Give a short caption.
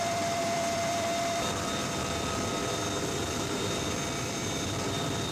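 Military helicopter running steadily: a dense rush of engine and rotor noise with a constant high whine on top.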